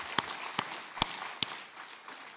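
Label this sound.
applause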